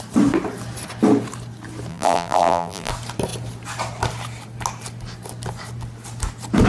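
Fluffy slime being stretched and folded by hand, giving off irregular crackling clicks and pops as trapped air pockets burst, with a couple of louder squelches.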